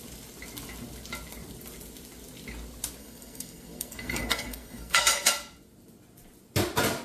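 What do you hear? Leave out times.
Slotted metal spatula scraping and tapping against a skillet while bacon sizzles quietly in the pan with the burner turned off.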